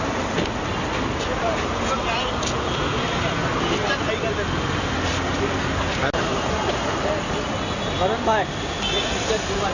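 Steady street traffic noise with a car engine running close by, and scattered shouts and voices from a crowd.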